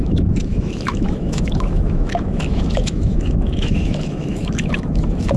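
Shallow sea water sloshing and lapping around a wading angler, with scattered small splashes and drips.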